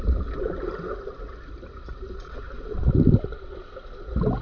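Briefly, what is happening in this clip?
Swimming-pool water heard from below the surface.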